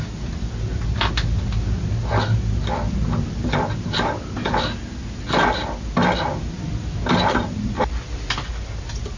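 Irregular light clicks and taps from a small hand-built solenoid engine being handled and its flywheel nudged by hand, with a low steady hum underneath. The engine does not run: its power leads are connected the wrong way round.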